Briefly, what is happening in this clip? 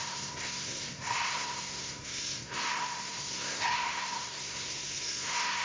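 Airless paint spray gun hissing as paint is sprayed in repeated passes.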